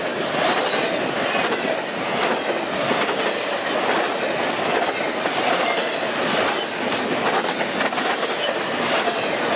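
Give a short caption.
Double-stack container train rolling past close by: a steady rush of steel wheels on rail, with a regular clicking of wheels over the rail.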